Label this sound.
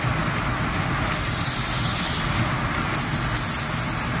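spray gun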